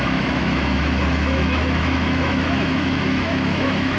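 A vehicle engine running steadily, a low, even hum with no change in speed.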